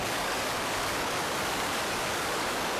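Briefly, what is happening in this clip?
Steady rush of wind noise over the onboard camera's microphone on a Ranger 2000 RC plane in flight.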